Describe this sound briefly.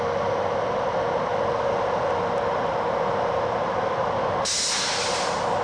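NZR EF class electric locomotives running past with a steady mechanical noise.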